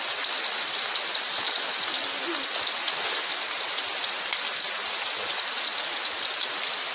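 Insects chirring steadily and high-pitched in summer woodland, with three sharp clicks: one at the start, one a little past halfway and one near the end.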